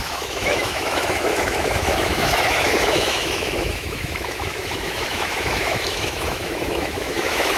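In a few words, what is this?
waves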